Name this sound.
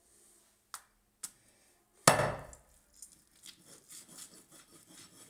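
butcher's knife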